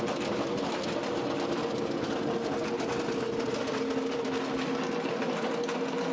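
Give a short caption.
Vibration test table shaking a telescopic mast on its bolted aluminium fixture: a loud, steady machine buzz with several held tones over a hiss.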